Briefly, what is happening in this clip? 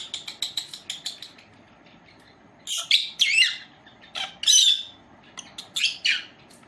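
Caged lovebirds chirping: many short, shrill, high-pitched chirps in bursts, some running into quick chattering series, with short pauses between clusters.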